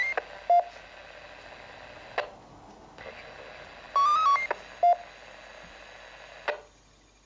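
A Uniden UBCD396T scanner receives an FM paging tone-out: a quick run of beeps stepping up in pitch, then one short lower beep. This comes twice, about four seconds apart, over steady radio hiss. A sharp squelch click follows each one, and the hiss cuts off after the second.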